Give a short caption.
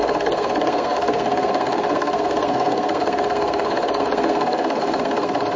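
Steady mechanical hum and hiss with a few constant whining tones: the running noise of a film projector playing silent 8mm home-movie film.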